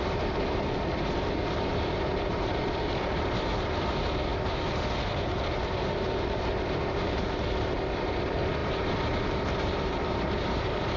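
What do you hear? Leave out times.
Yamaha Ténéré 700's 689 cc parallel-twin engine running at a steady cruising speed, with wind and road rush over the camera microphone. Pitch and loudness stay even, with no gear changes or revving.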